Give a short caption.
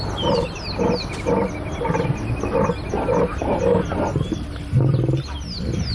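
Lions growling over their food while feeding.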